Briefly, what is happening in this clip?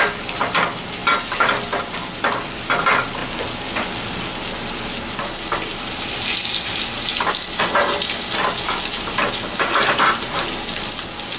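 Oil sizzling steadily around rolled fish fillets pan-frying in a carbon-steel pan, with crackles and spits at intervals.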